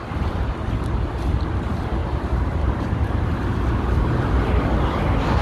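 Steady city street traffic noise with wind rumbling on the microphone, growing louder near the end.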